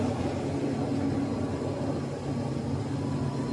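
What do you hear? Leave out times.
Machinery of a running instant noodle production line, its drive motors and blowers giving a steady hum with a few held low tones.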